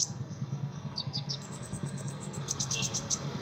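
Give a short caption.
A caged sunbird singing a busy run of short, high chirps, quick trills and repeated falling notes. Steady street-traffic hum runs underneath.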